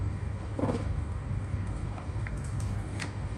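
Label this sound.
monkey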